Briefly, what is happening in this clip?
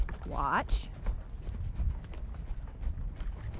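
Hoofbeats of a ridden endurance horse moving along a sandy trail, a steady run of quick, even knocks over a low rumble.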